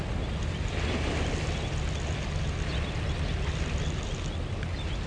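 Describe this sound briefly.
Steady low wind rumble buffeting the microphone.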